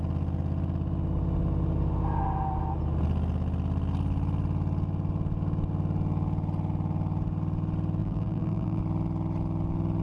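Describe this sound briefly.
Factory Five Cobra replica's engine working hard through an autocross run, heard from the open cockpit.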